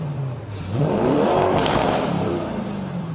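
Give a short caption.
Lamborghini Urus's 4.0-litre twin-turbo V8 revved while standing, through a Fi Exhaust valved exhaust with the valves open.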